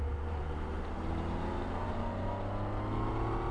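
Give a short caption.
Motorcycle engine running under way, its pitch climbing repeatedly as it accelerates and dropping back between, over a heavy low rumble of wind on the microphone.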